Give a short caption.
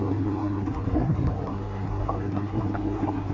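Aquarium filter and aeration running: a steady low hum under continuous bubbling, trickling water.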